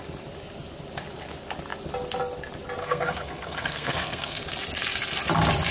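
Cold cooked rice, chilled in the freezer, dropping into hot oil in a frying pan: faint at first, then sizzling and crackling more and more from about two thirds of the way in, with a soft thump near the end as a clump of rice lands in the pan.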